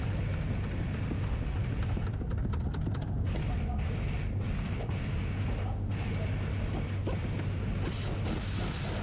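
Hand ratchet working a front-suspension bolt, its clicks over a steady loud workshop hum.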